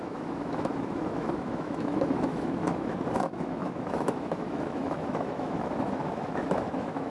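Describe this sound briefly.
Hands working potting soil around a succulent in a plant pot: scraping and rustling with a few sharp knocks, over steady background noise.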